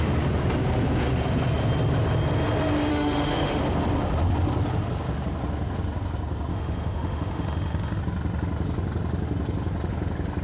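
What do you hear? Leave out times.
British Railways Class 205 'Thumper' diesel-electric multiple unit pulling past, its English Electric four-cylinder diesel engine running under power.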